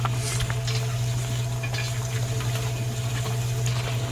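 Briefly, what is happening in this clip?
Small electric motor running steadily, shaking a miniature vibrating sand sieve, with a continuous hiss of sand sifting through the mesh and pouring down the chute. Scattered clicks of grit and small stones hitting the metal trays.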